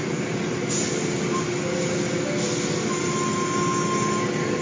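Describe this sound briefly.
Automatic tunnel car wash heard from inside the car: a steady rush of water spray and cloth wash curtains sweeping over the body, over a steady machine hum.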